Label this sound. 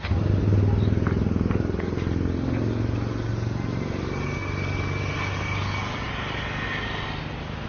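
vehicle engine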